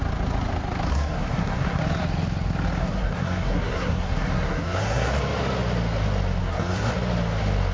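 Old army jeep's engine running, then revved up and down several times from about four and a half seconds in as the driver tries to launch it and lift the front wheels.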